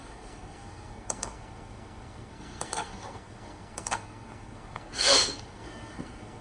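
A few sharp clicks, typical of a computer keyboard or mouse, coming in small pairs spread over about three seconds. A short, louder rush of noise follows about five seconds in.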